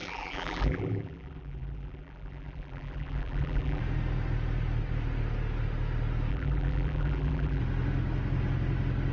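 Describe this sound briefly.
A short sharp knock.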